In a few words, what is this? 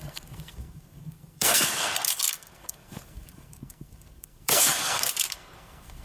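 rifle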